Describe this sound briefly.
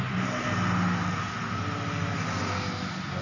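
A motor vehicle engine running, its pitch shifting up and down.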